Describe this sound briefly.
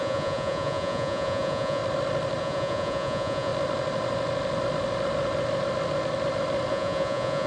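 A steady mechanical hum with a constant mid-pitched tone, unchanging throughout.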